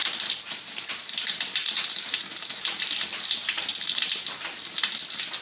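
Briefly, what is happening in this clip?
Water from a spout pouring and splashing into a full tub of water: a steady, dense patter of small splashes.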